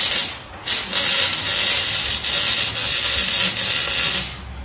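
Wire-feed welder crackling as it lays a bead on a steel exhaust pipe: a short burst, a brief break just under a second in, then a steady run of about three and a half seconds that stops near the end.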